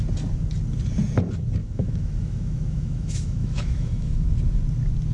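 A steady low rumble, with a few light clicks and knocks as a plastic Braun underhood work light is handled and set down.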